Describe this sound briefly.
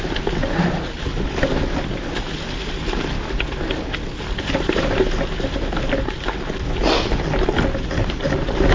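Gravel bike with wide 650×47c WTB Byway tyres rolling along a dirt trail: a steady rumbling tyre noise with frequent small clicks and rattles.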